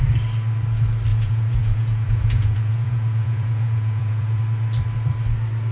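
Steady low hum with a few faint sharp clicks, typical of computer keyboard keys as a search term is typed.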